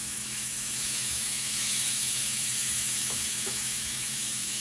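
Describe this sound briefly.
Marinated shrimp going into a hot pan of sautéing bell peppers and scotch bonnet.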